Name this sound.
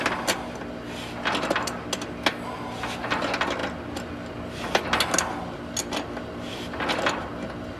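pliers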